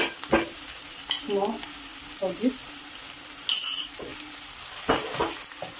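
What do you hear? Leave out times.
Chopped onion frying in hot oil in a non-stick pan, a steady sizzle, while a wooden spoon stirs in blended scotch bonnet and bell pepper. The spoon scrapes across the pan and knocks against it and the bowl a few times.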